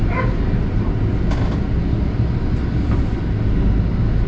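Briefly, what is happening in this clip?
A London double-decker bus in motion heard from inside the cabin: a steady low engine and road rumble.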